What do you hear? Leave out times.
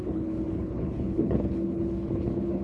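A moving vehicle's engine and tyre noise heard from inside it: a steady road drone with a hum whose pitch creeps slowly upward.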